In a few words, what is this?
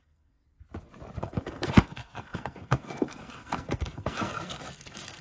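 plastic wrap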